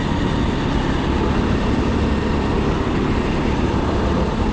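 Go-kart engine running steadily at racing speed, heard from the driver's seat.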